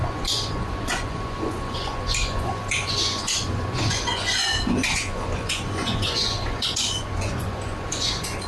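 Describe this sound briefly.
Metal spoons and forks clinking and scraping against ceramic rice bowls while eating, a scatter of short sharp clicks at irregular intervals.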